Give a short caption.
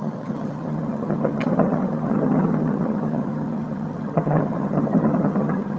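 Distant aerial fireworks bursting: a string of booms and crackles over a steady low rumble.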